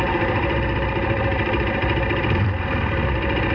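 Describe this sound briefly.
KTM Duke 390's single-cylinder engine running at a steady pitch while riding.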